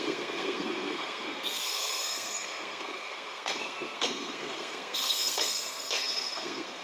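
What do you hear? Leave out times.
JNR 12-series passenger coaches rolling past behind a DD51 diesel. Their wheels click over rail joints in pairs as each bogie crosses, over a steady rolling noise.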